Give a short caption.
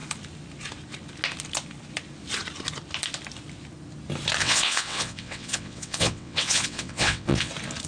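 Hands squeezing, pressing and stretching a thick icy-jelly hybrid slime, making sticky pops and crinkly crackling.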